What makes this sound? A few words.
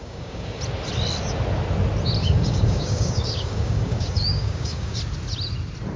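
birds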